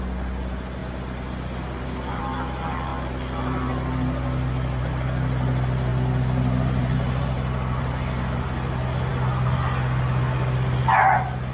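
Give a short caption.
Robinson R22 Beta helicopter on the ground giving a steady hum.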